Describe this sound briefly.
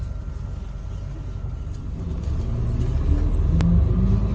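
Express coach bus heard from inside the passenger cabin: a low engine and road rumble.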